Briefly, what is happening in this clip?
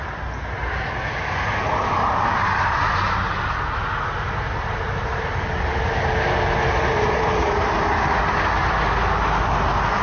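Highway traffic going by, with several vehicles swelling up and fading away over a steady low engine rumble.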